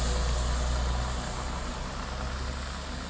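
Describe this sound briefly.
Diesel engines of vintage AEC London double-deck buses running as the buses pull past and away in traffic.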